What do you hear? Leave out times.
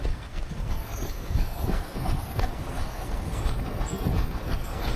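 Rear-loader garbage truck's diesel engine running, under wind rumble on the chest-mounted microphone.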